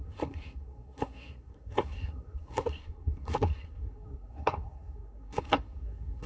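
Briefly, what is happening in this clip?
Chef's knife slicing green chilli peppers on a wooden cutting board.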